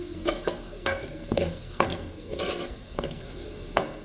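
Metal spoon scraping and stirring diced vegetables and masala around a metal pan, in uneven strokes about two a second, over a steady sizzle of frying.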